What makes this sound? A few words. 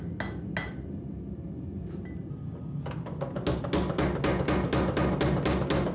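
power hammer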